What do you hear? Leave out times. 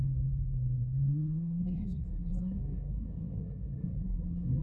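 Lamborghini engine heard from inside the cabin while driving.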